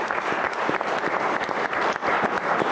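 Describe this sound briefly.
Audience applause: many people clapping their hands, steady throughout.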